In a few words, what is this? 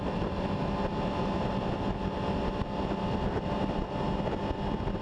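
motorcycle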